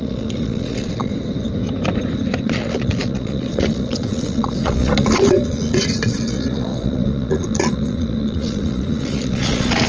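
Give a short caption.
Camp cooking gear and food packets being handled.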